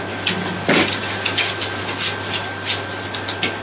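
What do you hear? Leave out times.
Irregular light clicks and rustles from Entlebucher Mountain Dog puppies moving about and playing on newspaper and toys.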